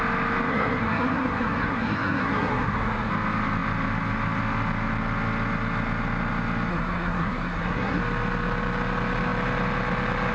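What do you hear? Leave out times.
Onboard sound of a Lola T70 Spyder's V8 racing engine at full throttle.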